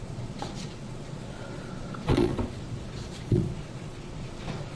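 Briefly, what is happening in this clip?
Plastic food dehydrator being opened.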